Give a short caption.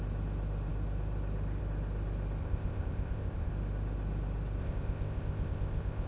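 Steady low drone of the tool truck's idling engine, heard from inside the truck.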